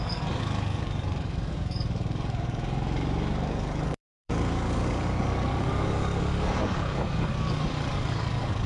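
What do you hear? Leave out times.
A vehicle's engine running steadily under a heavy rumble of road and wind noise, as heard from a moving vehicle.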